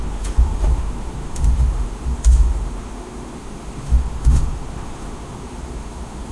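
Computer mouse and keyboard clicks: about half a dozen separate, sharp clicks spread irregularly over several seconds as code is selected, copied and the editor is opened.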